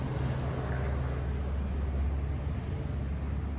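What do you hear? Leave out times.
A motor vehicle passing close by.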